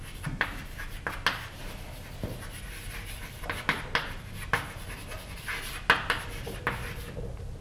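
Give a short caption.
Chalk writing on a chalkboard.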